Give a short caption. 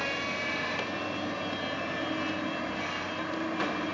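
JCB crawler excavator's diesel engine running under working load, with a whine that rises and falls as the boom and bucket move, and a few sharp knocks.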